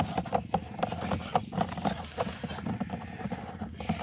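Hands scrubbing a metal air filter grille in a basin of soapy water: sloshing with irregular light knocks and clicks as the metal moves against the basin.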